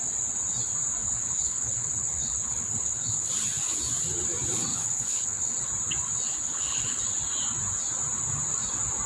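Steady, high-pitched chorus of crickets, one continuous trill.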